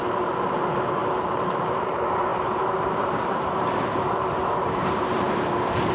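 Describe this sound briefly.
Rad Power Bikes RadRover 5 e-bike riding along steadily: the geared rear hub motor's even whine over the rush of tyres and wind.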